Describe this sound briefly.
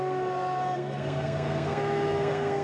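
A heavy engine running at a steady speed.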